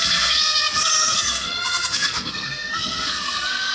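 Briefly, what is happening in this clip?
A crowd of baby goats bleating, many high calls overlapping at once.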